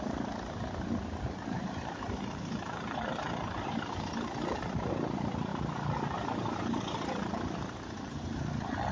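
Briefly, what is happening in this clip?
Cessna 172N Skyhawk's four-cylinder piston engine idling as the plane taxis, heard faintly from a distance as a steady, low hum.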